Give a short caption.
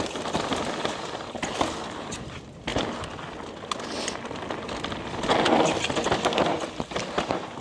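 Mountain bike tyres rolling fast over a dry, loose, dusty dirt trail, crunching and skittering over grit and small stones.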